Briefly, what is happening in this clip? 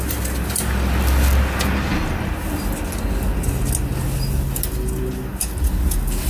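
Savannah monitor lizards crunching snails, shells and all, in their jaws.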